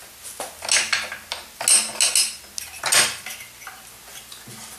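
Steel flat bar being set against a mitre saw's metal table and fence: a run of sharp metallic clanks and clicks, loudest about two and three seconds in.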